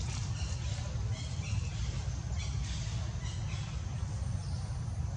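Outdoor ambience: a steady low rumble with faint, repeated high chirps, and a brief thin high whistle near the end.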